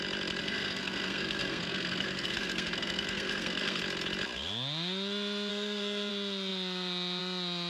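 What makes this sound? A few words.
chainsaw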